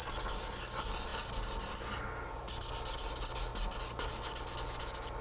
Sound effects > Objects / House appliances
OBJWrite-Blue Snowball Microphone Crayola Washable Dry Erase Marker, Writing Nicholas Judy TDC
A crayola washable dry erase marker writing.
Blue-brand, dry-erase, Blue-Snowball, write, crayola, washable, marker, foley